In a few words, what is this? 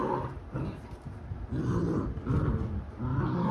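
dog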